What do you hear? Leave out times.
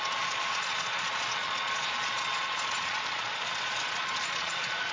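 HO-scale model train running: a steady whirring hum with light, rapid clicking from the wheels on the track.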